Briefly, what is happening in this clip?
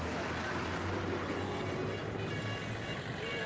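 Heavy goods trucks' diesel engines running as the trucks move slowly around a hairpin bend.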